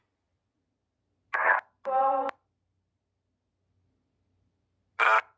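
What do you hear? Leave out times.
Garbled, voice-like fragments from a necrophonic spirit-box app, played back in short snatches with dead silence between them.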